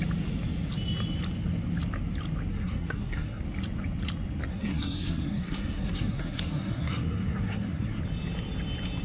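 German shepherd lapping and chewing milk-soaked food from a stainless-steel bowl, a run of many short, irregular clicks, over a steady low rumble.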